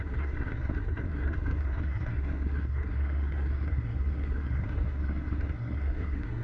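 Robinson R22 helicopter's piston engine and rotors heard from inside the cockpit: a steady, loud drone with a deep low rumble.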